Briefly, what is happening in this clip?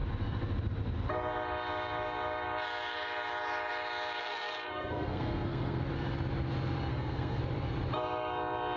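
Horn of an EMD SD40-2 diesel locomotive sounding the grade-crossing signal: two long blasts, one short, one long. Under it runs the low, steady rumble of the locomotive's turbocharged 16-cylinder diesel under load, pulling a loaded grain train as it approaches.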